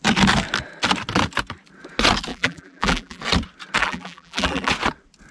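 Handling noise close to the microphone: about a dozen short, irregular scrapes and crunches as the camera is fitted to a small GoPro mount on the snow-covered front of the truck.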